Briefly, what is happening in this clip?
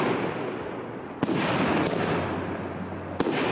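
Professional fireworks display.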